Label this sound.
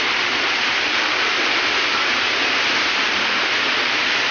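rain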